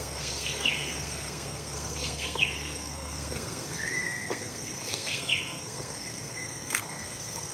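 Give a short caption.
A steady, high-pitched drone of insects.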